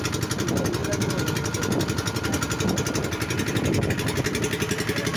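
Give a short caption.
Small wooden motorboat's engine running steadily, a fast, even putter of firing strokes.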